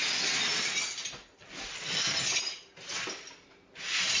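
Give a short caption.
A broom sweeping shards of broken ceramic plates across a hard wooden floor.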